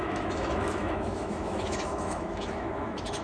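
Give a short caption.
Wild birds calling outside in many short, scattered chirps and calls, over a steady low rumble that slowly fades.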